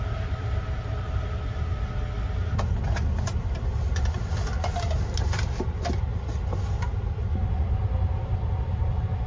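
Sleeper train running, heard from on board: a steady low rumble, with a run of sharp clicks and knocks between about two and a half and six and a half seconds in.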